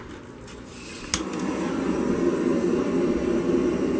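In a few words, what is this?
torch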